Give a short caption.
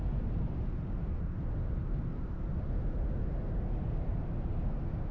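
Single-cylinder engine and exhaust of a Honda 125 cc Cub motorcycle running at a steady cruising speed, mixed with wind and road noise on the microphone.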